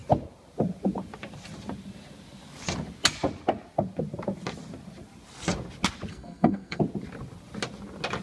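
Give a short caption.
Hockey stick and pucks on a plastic shooting pad on a wooden deck: a string of sharp clacks, scrapes and knocks as drag shots are taken one after another.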